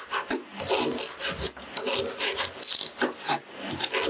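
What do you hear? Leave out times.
Chef's knife slicing peeled ginger on a cutting board: a run of irregular crisp cuts, each ending in a light knock of the blade on the board.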